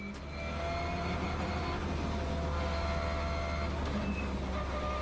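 Subaru Impreza WRC rally car's turbocharged flat-four engine pulling hard on track. Its pitch climbs steadily and breaks and restarts a few times at gear changes, and it gets louder about half a second in.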